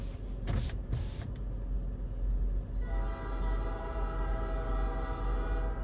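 CN SD60 diesel locomotive's air horn sounding one long steady chord, starting about two and a half seconds in, over a low steady rumble.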